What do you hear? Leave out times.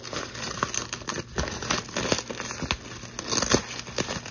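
A doll's shiny garment bag crinkling and rustling as it is handled and unfolded: a steady run of small irregular crackles.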